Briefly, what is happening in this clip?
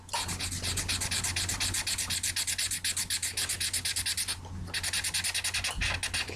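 Felt-tip marker scribbling back and forth on paper while colouring in a drawing. It starts as irregular scratchy strokes.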